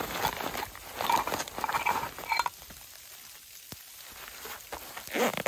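Fabric pouch rustling as hands rummage inside it and pull an item out, in irregular bursts during the first half and again near the end, with a quieter pause in between.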